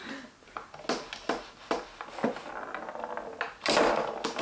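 Small wooden tabletop foosball game in play: the ball and the player figures on their rods knocking against each other and the wooden box in an irregular string of sharp clacks. The two loudest clacks come about four seconds in and just before the end.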